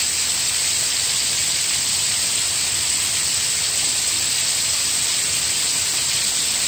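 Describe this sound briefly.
Rain falling steadily: an even, continuous hiss of drops with no breaks or changes in strength.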